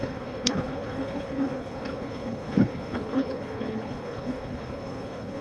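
Honey bees buzzing in flight around their hive, swelling now and then as one passes close; the colony is agitated. A light click about half a second in and a sharper knock about two and a half seconds in.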